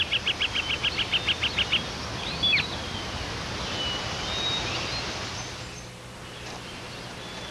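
Songbirds singing: a rapid trill of evenly repeated high notes that stops about one and a half seconds in, then a swooping call and a few short whistled notes over a steady outdoor hiss.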